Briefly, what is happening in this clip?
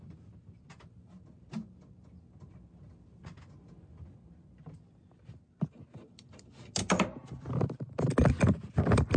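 A faint low hum with scattered light ticks.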